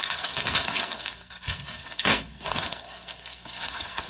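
Plastic packing wrap rustling and crinkling as it is handled and pulled off, with one sharp knock a little over two seconds in, then fainter rustles.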